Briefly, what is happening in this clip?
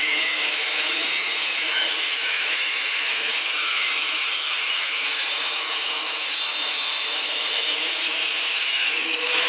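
Angle grinder running and cutting into sheet steel: a steady high whine over a loud grinding hiss.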